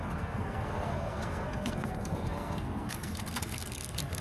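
Ice cream truck's engine idling with a steady low rumble. A cluster of sharp clicks and rustles comes near the end.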